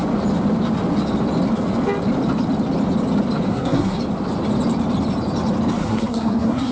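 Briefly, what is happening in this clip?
Steady drone of a coach cruising at speed, heard inside the cabin: low engine hum mixed with tyre and road noise, even in level throughout.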